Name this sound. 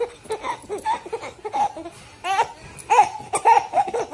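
baby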